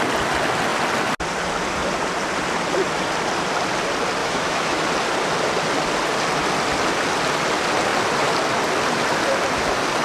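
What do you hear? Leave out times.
Steady rush of flowing water, an even hiss without tones, broken by two abrupt cuts.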